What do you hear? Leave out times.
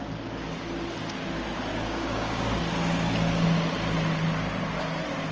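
A large vehicle passing close by.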